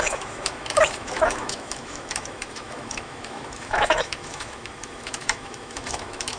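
Metal clinks and clicks of an 8 mm box-end wrench on the small nuts that clamp the blade in a thickness planer's cutter head, as the nuts are tightened. A handful of scattered clinks, a few near the start and more about halfway.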